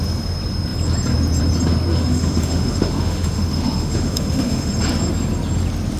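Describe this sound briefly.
Shiba Inu puppies' paws scuffing faintly on gravel over a steady low hum.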